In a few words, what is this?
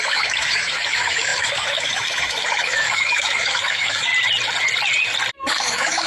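water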